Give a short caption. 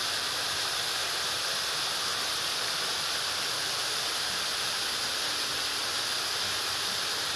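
Waterfall: many thin streams of spring water falling from a moss-covered rock dome and splashing into a shallow pool, in a steady, unbroken rush.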